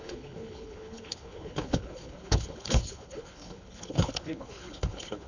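A hand trowel scooping earth and tossing it into a grave: several sharp knocks and scrapes at irregular intervals over a murmur of voices.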